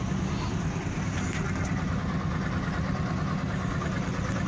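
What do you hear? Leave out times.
A motor vehicle's engine running steadily at low speed, a low rumble with road and traffic noise around it.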